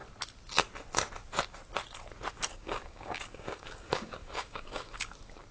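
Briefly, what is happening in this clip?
A person biting and chewing curried meat eaten by hand: a dense, irregular run of sharp, wet mouth clicks.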